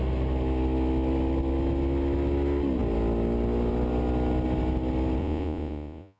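Sportbike engine pulling hard at speed, its pitch climbing steadily, dropping sharply once about halfway through as it shifts up a gear, then climbing again. Heavy wind rumble on the onboard microphone runs underneath, and the sound fades out quickly near the end.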